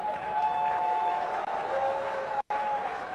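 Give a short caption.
Church congregation faintly clapping and praising during a praise break, with a few long held notes over the clapping.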